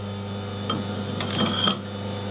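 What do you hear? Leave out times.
Steel parts being handled and fitted on a metal lathe's mandrel: scattered metal clanks and knocks over a steady low hum.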